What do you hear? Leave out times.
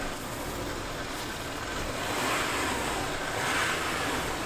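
Land Rover Discovery 3 pushing slowly through deep snow on winter tyres: the engine is working under load and the tyres churn and crunch the snow.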